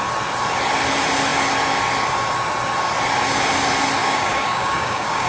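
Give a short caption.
Handheld electric dryer blowing steadily with a thin whine, drying wet chalk paste on a chalkboard sign.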